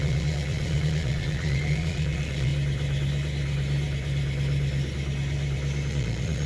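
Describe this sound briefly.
LBZ Duramax 6.6-litre V8 turbodiesel idling steadily on a −18°F cold start, not yet running right; the owner puts its rough running down to worn injectors.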